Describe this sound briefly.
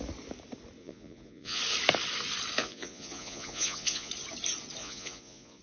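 Dry rice poured from a plastic bag into a metal pot.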